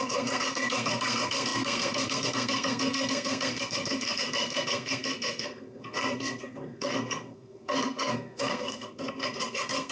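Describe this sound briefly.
Bolts being worked by hand into the holes of an angle grinder stand's swing arm.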